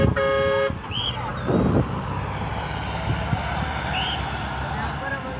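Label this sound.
vehicle horn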